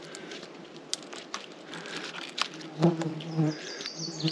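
Flying insects buzzing, a steady low drone that swells and fades, with scattered clicks and knocks. A quick run of high chirps comes near the end.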